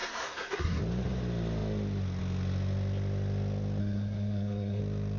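Toyota 86's 2.0-litre flat-four boxer engine, breathing through an Invidia N1 catback exhaust, starting up about a second in. It flares briefly in pitch, then settles into a loud, steady, deep idle.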